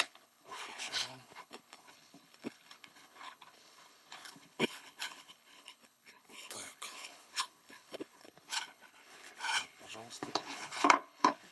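Metal device case being opened by hand: its sheet-metal cover scraping, rubbing and clinking as it is slid off, with scattered clicks and knocks and a louder clatter near the end.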